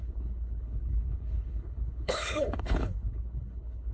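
A single short cough about halfway through, over the steady low rumble of a car driving, heard from inside the cabin.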